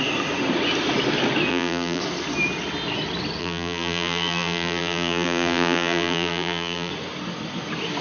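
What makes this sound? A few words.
background noise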